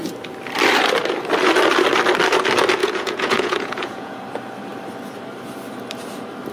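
Plastic jar of dry cat treats shaken hard, the treats rattling rapidly inside for about three seconds, starting about half a second in.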